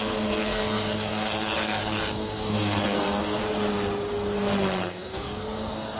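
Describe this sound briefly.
Align T-Rex 450 Pro electric RC helicopter in flight: a steady whine of motor and rotor blades.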